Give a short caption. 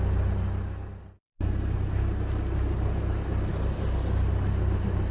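Truck engine running, a steady low rumble.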